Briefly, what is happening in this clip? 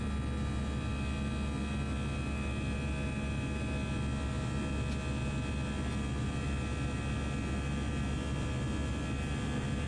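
Airbus A321 jet engine heard from the cabin over the wing while climbing after takeoff.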